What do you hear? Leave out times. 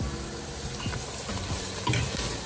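Diced onions and garlic sizzling in oil in a stainless steel pot.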